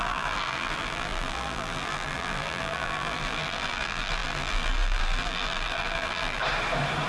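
Ice hockey game in an arena: skates scraping on the ice and occasional sharp scrapes or clacks from play, over the rink's steady low hum. A brief louder low rumble comes about four and a half seconds in.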